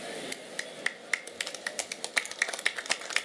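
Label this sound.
clapping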